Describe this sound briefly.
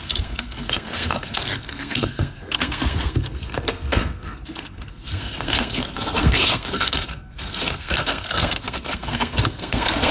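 Plastic takeaway containers with clear plastic lids being handled and shifted inside a cardboard box: crinkling plastic and scraping against cardboard in uneven bursts, with small clicks.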